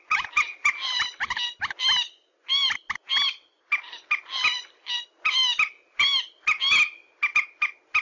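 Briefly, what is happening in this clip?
Common moorhen calling.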